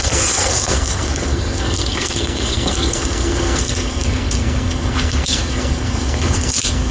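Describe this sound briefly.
Footsteps and rustling in dry leaf litter.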